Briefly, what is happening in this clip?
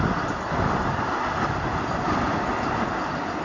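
Vande Bharat Express trainset rushing past close alongside on the next track: a steady, loud rumble and rattle of wheels and coaches, heard from the open door of a local train.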